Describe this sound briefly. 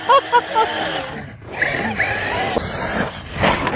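Electric RC cars driving on a dirt track, their motors whining as they rev up and down. The sound changes abruptly at a couple of cuts.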